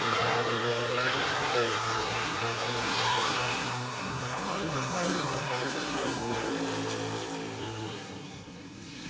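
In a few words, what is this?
race car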